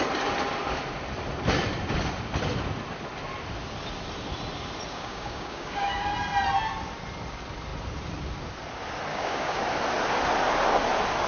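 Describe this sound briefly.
Hiroshima Electric Railway 900-series streetcar taking a curve, with wavering wheel squeal and rapid clicks as the wheels run over the rail joints and crossings.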